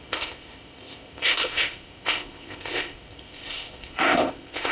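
Knife cutting open a small cardboard box: a string of irregular short scraping and clicking strokes, the loudest a sharp one about four seconds in.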